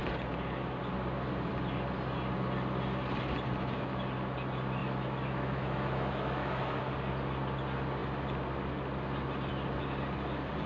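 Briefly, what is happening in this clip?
Steady engine hum and road noise inside a diesel vehicle cruising at speed on an expressway.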